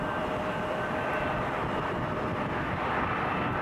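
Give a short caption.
Boeing 757-200's Pratt & Whitney PW2037 turbofan engines running at taxi power as the jet taxis past: a steady jet noise with a thin whine on top.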